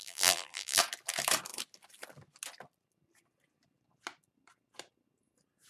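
Foil wrapper of an Upper Deck hockey card pack torn open and crinkled for about three seconds, followed by a few short, soft clicks.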